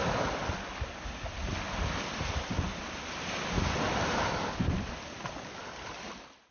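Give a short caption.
Small waves breaking and washing up on a sandy shore, the wash swelling and ebbing, with wind buffeting the microphone.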